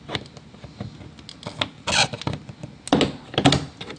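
Pry tools clicking and scraping against a Tesla Model Y's plastic rear bumper reflector light as it is levered out, with a few sharp snaps near the end as its retaining clips let go.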